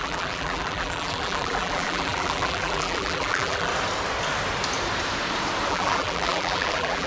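Steady, even rushing hiss of water.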